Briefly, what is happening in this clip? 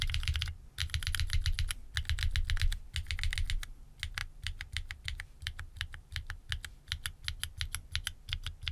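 Fast typing on SWK linear mechanical switches (F3, V Black, Neon, Yin) in a Geon Frog Mini keyboard with an aluminium plate, no foam and ABS doubleshot keycaps.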